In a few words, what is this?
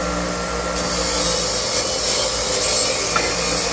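rust scrubbing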